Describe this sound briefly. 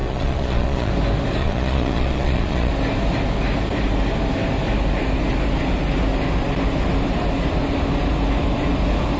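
WDM-3D diesel locomotives rumbling slowly past at close range, engines running, with water jets spraying against their sides.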